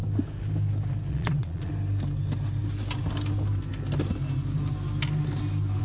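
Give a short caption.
An engine running at a steady speed, with scattered light clicks and knocks over it.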